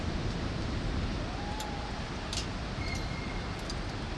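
Steady rushing wind buffeting the microphone during a bungee free fall, with a short high-pitched call right at the end.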